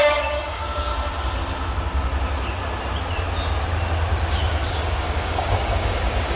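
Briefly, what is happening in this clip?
Freightliner Class 66 diesel locomotive, with its EMD two-stroke V12 engine, approaching with a hopper train, its engine noise growing steadily louder.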